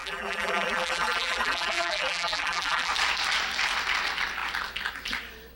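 A congregation applauding, a dense patter of many hands clapping that thins out and dies away over about five seconds.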